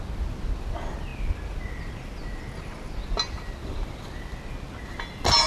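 A loaded EZ curl bar is set down on the forest floor, its weight plates giving one sharp metallic clank with a short ring about five seconds in, after a lighter clink midway. Faint birdsong in the background.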